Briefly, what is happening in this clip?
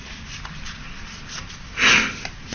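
A deck of oracle cards being shuffled by hand.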